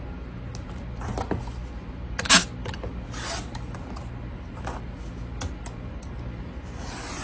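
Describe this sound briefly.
Rotary cutter run along an acrylic ruler on a cutting mat, trimming half-square triangle pieces: short scraping cutting strokes, with a few sharp clicks and knocks from the ruler and cutter.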